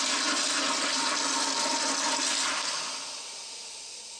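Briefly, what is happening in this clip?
An American Standard commercial toilet flushing.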